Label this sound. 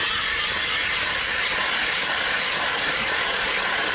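ice auger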